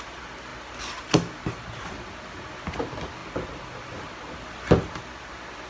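Scattered light taps and knocks of small objects being handled and set down on a tabletop and in a foam-lined box, with a sharper knock about a second in and the loudest one about four and a half seconds in.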